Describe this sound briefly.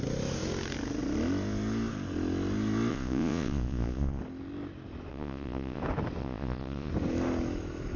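KTM 500 EXC single-cylinder four-stroke enduro motorcycle being ridden on a dirt track, its engine pitch rising and falling as the rider rolls on and off the throttle and shifts gears.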